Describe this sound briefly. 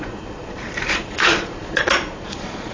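Kitchen knife cutting bell peppers on a wooden cutting board: short, sharp knocks each time the blade strikes through to the board.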